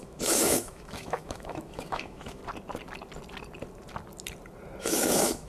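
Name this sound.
crunching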